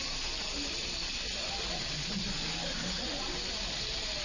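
Thin slices of beef frying in melted beef fat in a sukiyaki pan, with a steady sizzling hiss.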